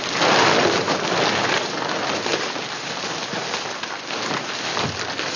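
Plastic tarp crinkling and rustling as it is shaken out and spread flat, loudest about half a second in and then softer.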